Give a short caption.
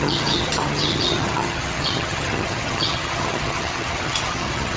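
Knife and fork knocking and scraping on a cutting board while shredding boiled chicken.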